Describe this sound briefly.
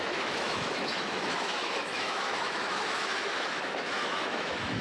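A slow-moving train of covered goods wagons rolling past, its wheels clattering over the rail joints with some squeal.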